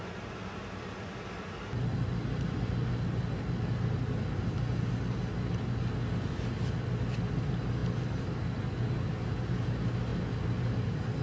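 Steady low mechanical hum, like a fan or air handler in the room, that becomes louder about two seconds in, with a few faint handling clicks.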